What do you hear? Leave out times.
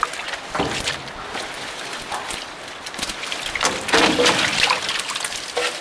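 Seawater splashing and dripping as a wet salmon gillnet is hauled over the side of an aluminium skiff, with irregular knocks and splashes from handling the net and fish.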